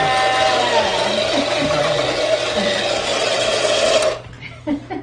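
Battery-powered toy money gun firing fake paper bills, its small motor whirring steadily for about five seconds, then stopping.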